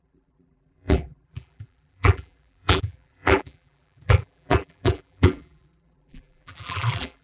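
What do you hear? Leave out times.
Magnetic balls snapping together.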